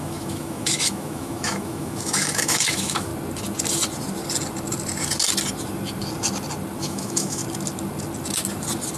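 Small craft scissors snipping a strip of paper, with paper handling and scratching between cuts. There are several short snips, the sharpest about two and a half, five and eight seconds in.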